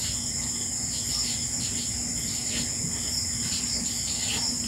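A felt-tip marker writing on paper in short, faint strokes, over a steady high-pitched background drone.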